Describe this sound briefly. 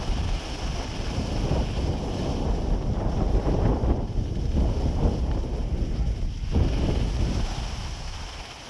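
Wind buffeting the microphone of an action camera on a skier going fast downhill, with the hiss of skis sliding on groomed snow.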